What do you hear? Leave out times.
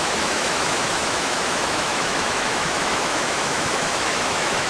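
Steady, even rushing hiss of open-air ambience, with no distinct events.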